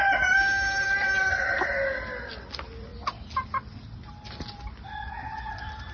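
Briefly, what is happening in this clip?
Rooster crowing.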